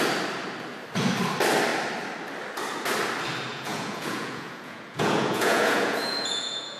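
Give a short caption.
Squash rally: the ball hit by rackets and smacking off the court walls, a couple of strikes early on.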